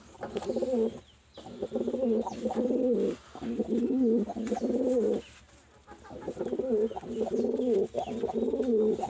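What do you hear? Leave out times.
Domestic pigeons cooing.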